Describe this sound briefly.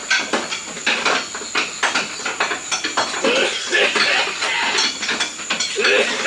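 Hand tools clanking and ratcheting on metal as a car is repaired: a continual run of irregular clicks, clinks and knocks.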